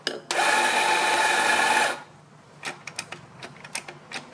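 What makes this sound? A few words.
coffee grinder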